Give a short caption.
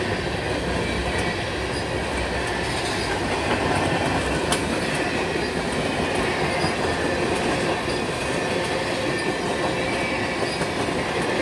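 Freight train of boxcars and tank cars rolling past at close range: a steady rumble of steel wheels on rail, with light clicking as the wheels cross rail joints.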